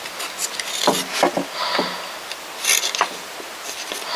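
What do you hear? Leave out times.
Small wooden trigger peg and cord being worked into the hole of a homemade wooden mole trap: scattered light clicks, scrapes and rubbing of wood and string.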